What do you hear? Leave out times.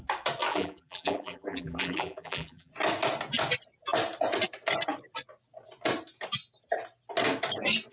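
Scattered clicks and knocks of hands working a Juki MO-1000 air-threading serger, readying it to sew a stitch.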